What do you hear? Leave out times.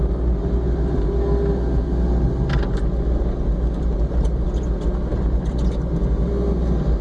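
Mini excavator engine running steadily under load, heard from the operator's seat, as the machine pushes snow with a front-mounted bucket. A few sharp clicks and knocks stand out over it.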